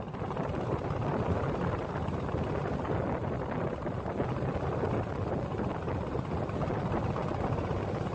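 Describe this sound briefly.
Motorboat engine running steadily at speed, with water rushing and splashing past the hull.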